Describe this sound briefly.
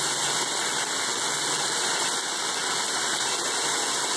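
Stir-fry of fish, cabbage and peppers sizzling steadily in a frying pan over raised heat, the moisture given off by the vegetables hissing in the hot oil.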